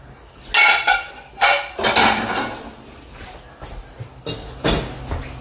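Ceramic plates clinking and knocking as they are handled and set down. A sharp, ringing clink about half a second in is the loudest, followed by a couple of duller knocks and a few light clinks near the end.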